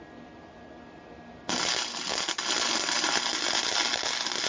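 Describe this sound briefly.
Electric arc welding on a steel fork brace.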